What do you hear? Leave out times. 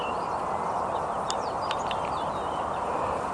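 Steady rushing noise of wind and tyres on a bicycle ride.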